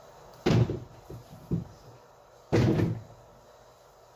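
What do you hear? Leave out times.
Several sharp knocks and thuds of household things being handled.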